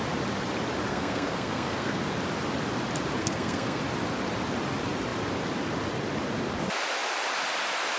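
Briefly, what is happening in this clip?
Steady rushing of a river.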